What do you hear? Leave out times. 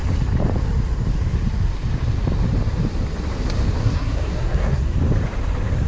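Wind buffeting the microphone of a camera on a mountain bike riding fast downhill, over a steady rumble of tyres on packed dirt. Short knocks and rattles from the bike come through here and there.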